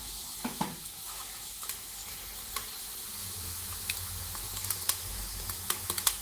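Wood fire in a chulha crackling with scattered sharp pops over a steady hiss from the lidded karahi cooking on it. A couple of light knocks under a second in as the wooden spoon is laid on the pot's lid.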